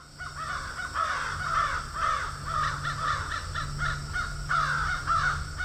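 Crows cawing, a quick run of calls two or three a second, over a low steady hum.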